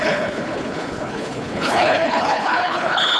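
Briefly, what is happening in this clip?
Voices shouting and calling in a large hall over a wrestling bout, with dull thuds of the wrestlers' bodies and feet on the mat.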